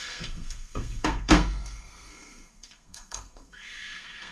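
Handling noise: a few dull knocks about a second in, then light clicks and a short rustle as a multimeter's probes are put to a 12.8 V battery's terminals.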